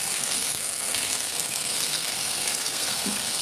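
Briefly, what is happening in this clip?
Heavy rain falling steadily on a wet concrete yard: an even, constant hiss of splashing drops.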